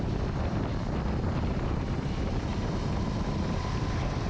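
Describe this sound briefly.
BMW R 18's 1,800 cc boxer twin running under way, heavily mixed with wind rushing over the camera's built-in microphone.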